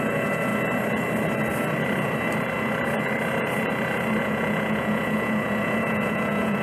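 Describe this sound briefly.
Cummins C Gas Plus natural-gas engine of a 2006 Orion VII CNG transit bus idling steadily, with steady high tones riding over the engine's low hum.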